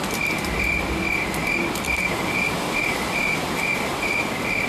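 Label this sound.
cricket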